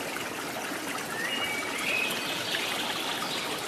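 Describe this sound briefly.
Steady running, trickling water, like a stream.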